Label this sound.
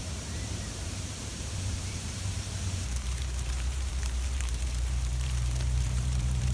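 ambience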